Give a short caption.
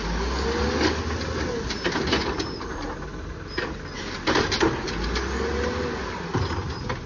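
Condor garbage truck with an Amrep Octo automated side-loader body at work: the engine revs up and down in repeated swells while the hydraulic arm runs, with sharp bangs as carts are slammed and hisses of the air brakes.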